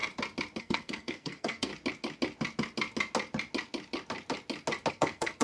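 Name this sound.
spoon stirring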